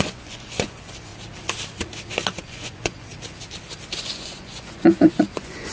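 Hands pulling on knit work gloves and handling a fabric bag: scattered light clicks and rustles, with a short murmur of voice about five seconds in.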